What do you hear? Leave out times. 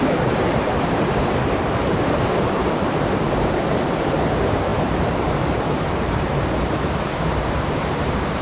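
Steady rush of a rocky stream running through the ravine.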